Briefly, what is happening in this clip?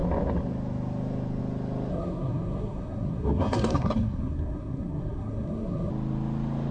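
Lamborghini Urus twin-turbo V8 with a Capristo catback exhaust running at low revs at a steady pace.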